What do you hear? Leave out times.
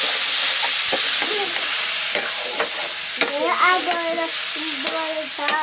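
Chicken pieces sizzling as they fry in a steel wok, with a metal ladle stirring and knocking against the pan now and then.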